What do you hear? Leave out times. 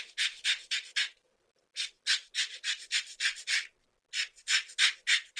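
A lemon rubbed along a long rasp grater to zest it.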